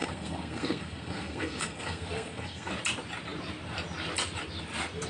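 Crunching and chewing of raw jicama (singkamas) slices, with sharp crisp crunches about once a second over a steady low hum.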